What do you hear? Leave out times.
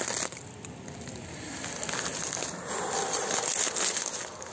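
Footsteps crunching through snow and broken chunks of ice.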